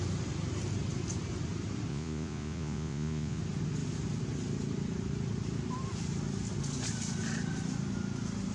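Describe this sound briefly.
Steady low outdoor rumble, with a few faint rustles and two brief faint chirps.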